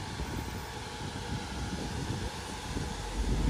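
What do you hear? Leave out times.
Vehicle running past with a steady rumble.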